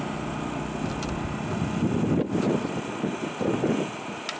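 An engine running steadily with an even hum. About one and a half seconds in, irregular low rumbles and knocks join it for a couple of seconds.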